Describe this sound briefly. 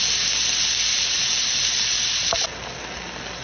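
Sliced onions sizzling and crackling in hot oil in a nonstick frying pan.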